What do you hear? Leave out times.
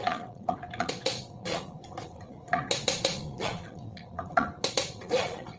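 Metal spoon scraping and clinking against a stainless-steel mesh strainer as blended spinach pulp is pressed through it. The scrapes and clinks come irregularly throughout, some with a short metallic ring.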